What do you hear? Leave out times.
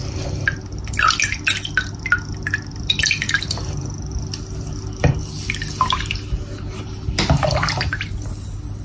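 A wooden spoon stirring hot homemade cooking oil in an aluminium pot, with soft liquid slops and squelches and a few sharp knocks of the spoon against the pot, over a low steady hum.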